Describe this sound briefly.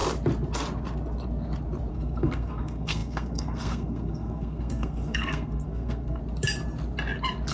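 A person eating soba noodles with chopsticks.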